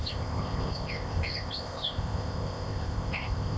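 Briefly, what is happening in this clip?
Outdoor nature ambience: an insect trilling on one steady high note.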